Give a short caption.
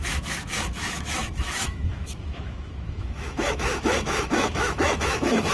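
Hand saw cutting slots down into the top of a Siamese rosewood axe handle, in quick, even back-and-forth strokes.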